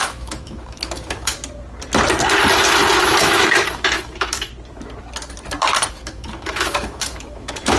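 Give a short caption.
Loose 9mm cartridge components, brass cases and bullets, clinking and rattling as a hand works through them in a parts bin.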